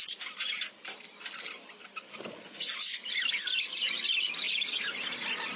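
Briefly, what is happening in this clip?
Budgerigars chirping and chattering steadily, a dense stream of quick high calls overlapping without pause.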